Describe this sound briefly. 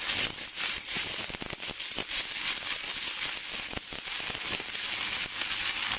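Stick-welding arc of a 10-number electrode on a Spark 400 A DC inverter welder, steadily crackling and sizzling as the rod burns in a weld bead.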